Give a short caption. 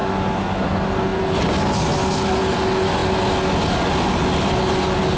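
Inside a JNR 185 series motor car running at a steady speed: the MT54 DC traction motors growl with steady tones over rumbling wheel-and-rail noise.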